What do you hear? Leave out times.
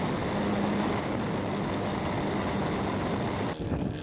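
Onboard sound of an RC Super Hauler model airplane in flight: its engine and propeller drone at a steady pitch under a loud rush of air.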